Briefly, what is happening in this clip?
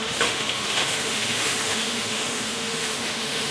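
Onion dropped into hot oil in a pan, sizzling with a dense frying hiss and a few small clicks.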